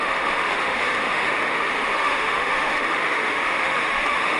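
Breaking surf and foaming wash around an angler standing in the shallows, a steady rushing hiss.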